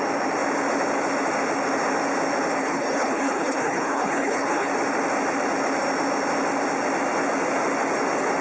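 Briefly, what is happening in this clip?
Loud, steady engine-room noise of a running marine diesel engine and its ABB turbocharger: a dense, unchanging mechanical din with a thin steady high whine on top.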